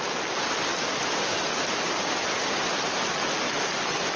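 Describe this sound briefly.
Steady rain falling, a dense even hiss.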